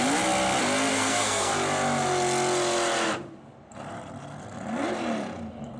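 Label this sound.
race car engine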